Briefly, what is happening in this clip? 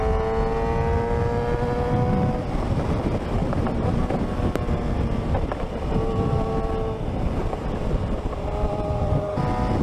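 Suzuki GSX-R 600 inline-four engine pulling under way, its note climbing steadily in pitch and stepping down at each gear change, several times over. A heavy rush of wind runs under it throughout.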